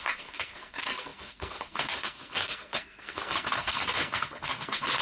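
White paper wrapping being pulled open and unfolded by hand, crinkling and rustling in a quick run of irregular crisp crackles.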